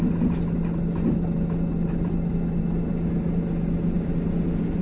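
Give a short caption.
Inside an IVECO Crossway LE bus: the steady drone of its Cursor 9 diesel engine and running noise.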